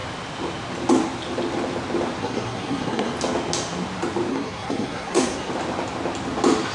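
Hand work with a small screwdriver on a plastic quadcopter frame, tightening the screws of the landing gear and dome: four sharp clicks spaced one to two and a half seconds apart, with faint small ticks and scraping between.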